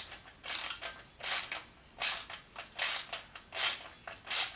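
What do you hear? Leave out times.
Hand socket ratchet clicking as bolts are tightened into a steel rack bracket.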